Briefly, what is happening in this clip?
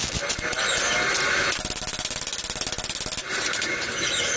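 Small two-stroke pocket bike engine on a motorized bicycle running, its rapid firing coming and going in uneven spells, louder and quieter by turns.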